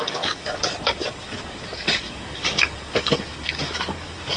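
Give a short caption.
A person eating with fingers: irregular soft clicks, smacks and crunches of chewing and of food being pulled apart by hand.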